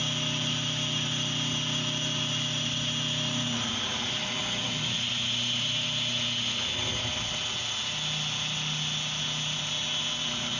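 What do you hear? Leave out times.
Electric stick blender running steadily, immersed in soap batter and bringing it from a light trace toward a medium trace.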